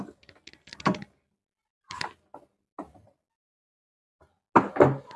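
Knocks and clatter of a screwdriver and hands on the hard plastic base of a Miyako rice cooker as it is being taken apart: a few clusters of sharp taps, the loudest group about four and a half seconds in.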